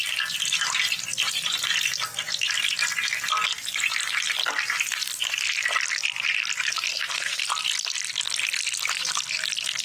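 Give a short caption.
Battered chicken fingers deep-frying in hot oil in a large iron kadai.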